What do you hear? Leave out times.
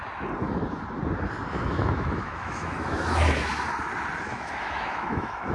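Road traffic.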